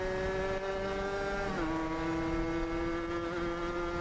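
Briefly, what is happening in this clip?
Motorcycle engine running under way.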